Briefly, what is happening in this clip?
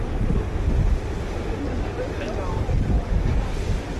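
Wind buffeting the microphone over a steady wash of choppy water.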